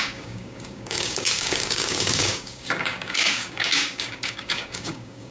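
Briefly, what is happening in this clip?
Tarot cards being shuffled and handled.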